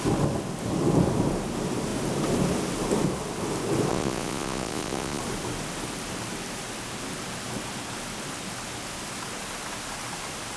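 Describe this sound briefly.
Steady rain hiss.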